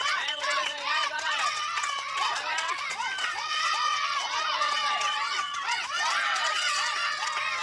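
A group of children shouting, cheering and laughing, many high voices overlapping, with a few long drawn-out calls.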